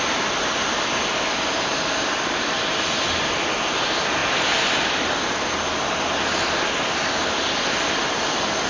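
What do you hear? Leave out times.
Jet engines of an Airbus A330-200 airliner on final approach to land: a steady rushing jet noise with a faint high whine.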